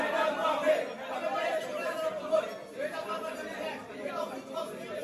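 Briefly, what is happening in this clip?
A team of men in a huddle speaking together in unison, many voices at once in short phrases, echoing in a tiled room.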